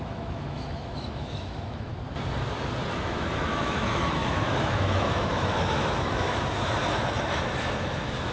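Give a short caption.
Steady low rumble.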